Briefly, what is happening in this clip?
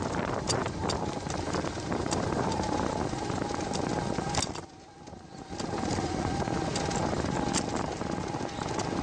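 Wind rushing over the microphone of a camera riding along on a moving bicycle, with a steady whine and scattered sharp clicks and rattles.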